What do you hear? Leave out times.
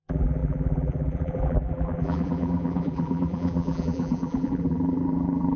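Motorcycle engine running as the bike is ridden slowly, a steady rapid low pulsing from the exhaust.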